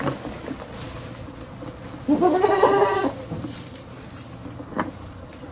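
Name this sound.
goat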